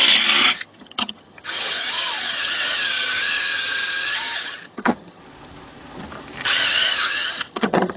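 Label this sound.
power drill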